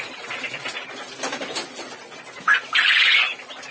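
Caged Japanese quails calling: a short note about three seconds in, straight away followed by a longer, harsher rolling call, over softer rustling from the birds.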